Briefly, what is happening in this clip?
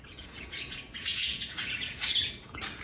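Caged pet birds chirping and tweeting.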